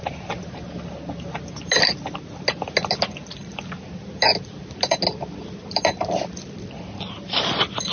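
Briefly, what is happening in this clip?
Close-up eating sounds: chewing and slurping of spicy instant noodles and fried spam, broken by scattered sharp clicks of metal chopsticks in a ceramic bowl.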